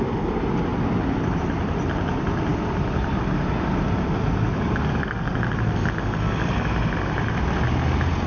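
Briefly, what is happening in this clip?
Trams rolling past at close range: a loud, steady rumble of wheels on rails and running gear.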